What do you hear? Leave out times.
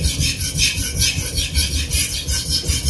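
A Tojiro VG10 kitchen knife blade stroked rapidly back and forth on an Arashiyama #6000 Japanese finishing waterstone, a steady run of quick scratchy strokes.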